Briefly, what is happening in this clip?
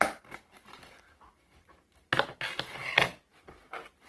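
Cardboard toy box and its packaging being handled.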